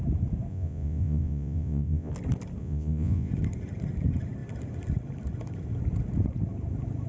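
Wind buffeting the microphone, an irregular low rumble, with a few faint clicks about two and a half seconds in.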